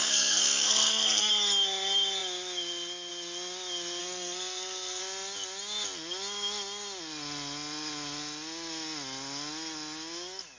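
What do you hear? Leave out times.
Two-stroke chainsaw revved to full throttle and cutting into a standing tree trunk, its engine pitch wavering and sagging under load while it cuts the face notch.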